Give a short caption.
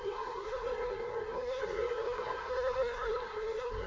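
Train horn blaring as one long, steady chord.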